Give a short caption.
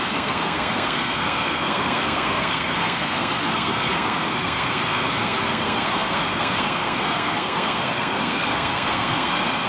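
English Electric Lightning's twin Rolls-Royce Avon turbojets running steadily on the ground: an even jet rush with a faint high whine, holding the same level throughout.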